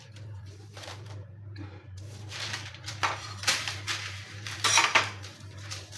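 Sheet of baking paper rustling and crinkling as it is handled and pressed flat by hand onto a stone board, in several loud brushing bursts in the second half, over a low steady hum.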